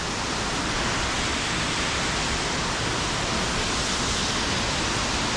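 Steady loud rush of water cascading down a rocky stream among boulders, close to a waterfall.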